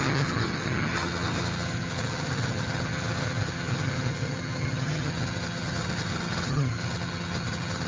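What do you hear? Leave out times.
Small FPV quadcopter's electric motors and propellers whirring, recorded on board.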